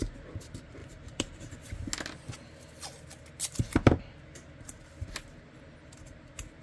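Hands handling and marking holster-making materials at a workbench: scattered light clicks and rustles, with a short cluster of louder knocks about halfway through.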